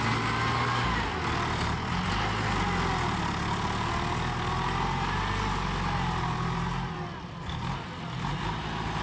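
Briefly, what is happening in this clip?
New Holland TS90 tractor's diesel engine running under load as the tractor drives over dirt mounds, its note rising and falling.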